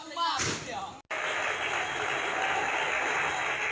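Players' voices and one sharp smack, most likely a volleyball being struck, then after an abrupt cut a steady, loud hissing noise with no clear pitch or beat.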